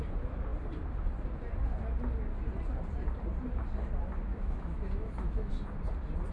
Lujiazui, Pudong New Area - Follow the footsteps
Follow the footsteps, Binaural recording, Zoom H6+ Soundman OKM II
Shanghai, China